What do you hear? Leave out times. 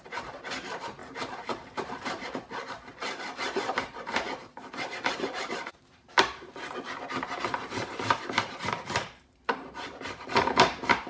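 A hand tool rasping wood off a wooden bow limb in quick back-and-forth strokes, thinning the limbs during tillering. The strokes stop briefly a few times.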